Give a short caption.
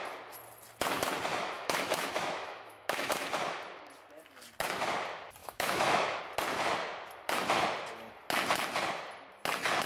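Rapid 9mm pistol fire from a Glock.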